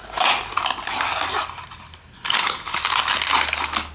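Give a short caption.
Blind-box packaging being torn open by hand.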